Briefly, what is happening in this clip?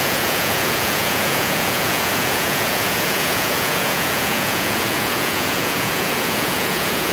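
Creek water rushing over rocks in small cascades and rapids: a loud, steady rush.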